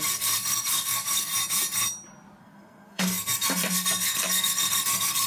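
Hand wire brush scrubbing slag off a flux-core weld bead on steel plate, in fast, even back-and-forth strokes. The brushing pauses for about a second partway through, starts again sharply, and stops just before the end.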